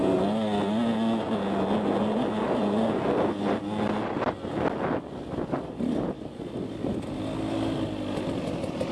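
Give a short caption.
KTM 150 SX's single-cylinder two-stroke engine being ridden hard on a dirt trail, revving up and dropping back again and again.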